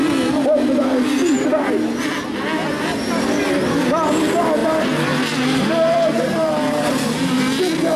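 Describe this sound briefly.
Engines of several 1600cc sprint-class autocross cars racing on a dirt track, their pitch rising and falling continually as they rev up and back off.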